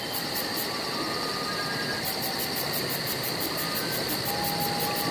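Instrumental intro of a rap track: a hissing ambient texture with a steady high whine and a fast, even high ticking, like crickets at night, with faint short tones sounding here and there.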